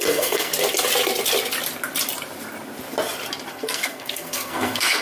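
Metal spoon scraping and clinking against a metal pot as soaked arhar dal is scooped out into a pressure cooker. The clinks are dense through the first two seconds, with a single sharp clink about three seconds in and a few more near the end.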